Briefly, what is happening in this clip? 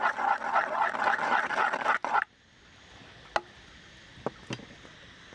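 A utensil beating egg and flour in a dark pot.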